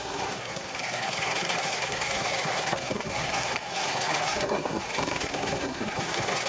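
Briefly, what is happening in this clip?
Reworked two-stroke Tomos moped engine running on its first start after the rebuild, now that its carburettor setting has been corrected.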